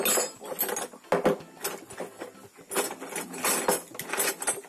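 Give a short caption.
Metal parts and tools clinking and clattering against an engine cylinder head as rocker-arm parts and bolts are fitted, in irregular bursts of sharp clicks.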